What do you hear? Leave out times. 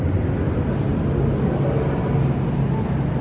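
Steady background hum and hiss of a large indoor exhibit space, with a low constant tone and faint distant voices.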